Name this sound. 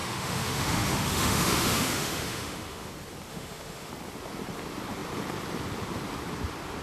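wind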